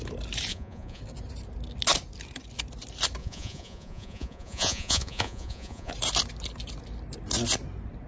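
Flat-ground AEB-L steel knife blade slicing through corrugated cardboard in a cut test. About seven short, sharp scraping cuts come a second or so apart, two of them close together about four and a half seconds in.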